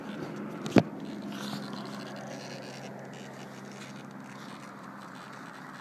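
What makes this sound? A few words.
handling noise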